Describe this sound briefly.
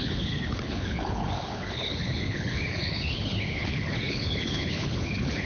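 Songbirds singing and chirping over a steady low rumble.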